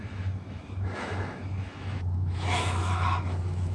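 Spinning reel being cranked against a hooked fish on a bent rod, a soft rough whirring that grows stronger about two and a half seconds in, over a steady low hum.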